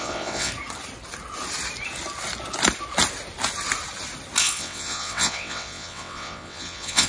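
Leafy undergrowth rustling as plants are pulled up by hand, with a few sharp snaps of stems breaking, the loudest a little past the middle.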